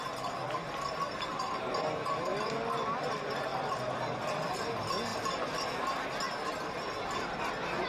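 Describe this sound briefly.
Metallic ringing and clinking from the harness and chains of a mule dragging a stone-loaded sled over sand.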